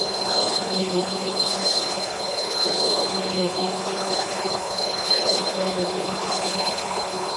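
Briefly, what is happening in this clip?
Bissell PowerForce Helix upright vacuum running while it is pushed over carpet: a steady motor hum with a high whine on top.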